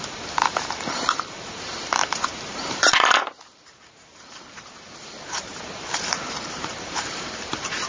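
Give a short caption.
Small handling sounds of a zori sole being worked by hand: light clicks and ticks as a metal awl pokes cotton cord into the groove of the sole.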